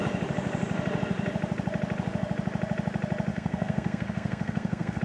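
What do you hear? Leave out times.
Japanese level-crossing warning bell ringing with a fast, even repeat.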